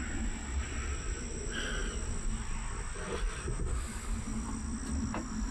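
Steady high-pitched insect trilling, most likely crickets in the fen grass, over a low rumble of wind on the microphone, with a faint click near the end.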